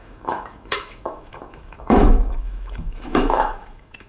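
A metal spoon clinks and scrapes against a ceramic bowl several times, with a louder knock about two seconds in.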